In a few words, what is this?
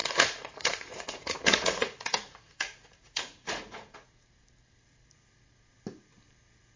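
plastic packaging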